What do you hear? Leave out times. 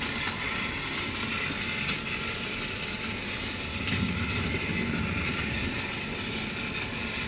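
Battery-powered Trackmaster toy engine's motor and gears whirring steadily as it runs on plastic track, with a low rumble that swells now and then.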